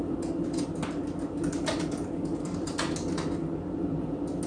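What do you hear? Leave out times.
Typing on a keyboard: a steady run of irregular light key clicks over a faint, steady low hum.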